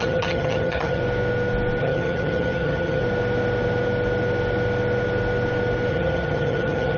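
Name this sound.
electrical hum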